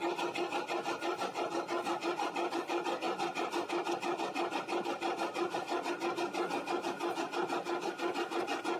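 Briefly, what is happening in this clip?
Goats tearing and chewing fresh green grass fodder at close range.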